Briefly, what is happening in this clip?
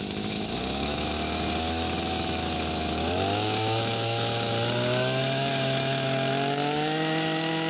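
Maruyama MB2300 brush-cutter engine, a small two-stroke, ticking over at idle.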